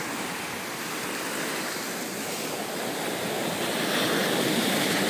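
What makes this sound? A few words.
ocean waves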